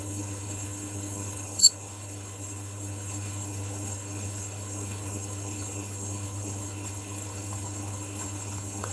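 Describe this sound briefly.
Lelit Bianca espresso machine's rotary pump running steadily through an extraction, a low even hum.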